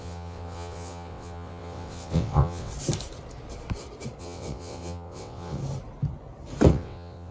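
Cardboard and a wooden skewer being handled: the skewer scraping through holes in cardboard tubes and cardboard rubbing. There are a few light knocks about two and a half seconds in and another near the end.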